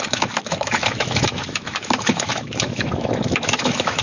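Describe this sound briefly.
Water lapping against a small outrigger boat at sea, with many sharp irregular clicks and knocks.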